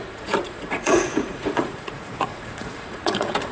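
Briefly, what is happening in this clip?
Irregular clicks and knocks of a 5th-gen Toyota 4Runner's underhood fuse box being fitted back onto its mounting bracket.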